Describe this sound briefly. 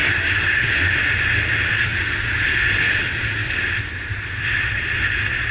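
Wind and road rush on a camera riding on a Honda CBR125 motorcycle under way.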